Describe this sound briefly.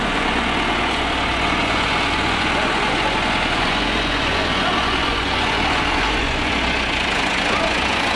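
Old farm tractor's engine running steadily with a low rumble while the tractor is driven slowly.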